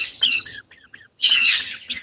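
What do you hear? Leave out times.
Budgie chattering.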